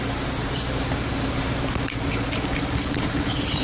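Small wet clicks and lip smacks as liquid lipstick is worked onto the lips with its applicator wand, with one sharper click about two seconds in, over a steady low electrical hum.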